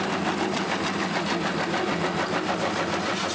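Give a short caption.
Bobcat compact track loader's diesel engine running steadily under load while its MB-L160 crusher bucket crushes rubble and drops crushed stone onto the pile.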